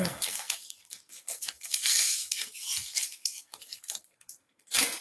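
Foil wrapper of a baseball card pack crinkling and crackling in the hands as it is torn open, in irregular bursts with a louder crackle near the end.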